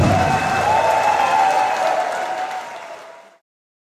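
Audience applauding a live band as its last note dies away, with one low hit just after the start and a faint held tone over the clapping. The sound fades out to silence about three and a half seconds in.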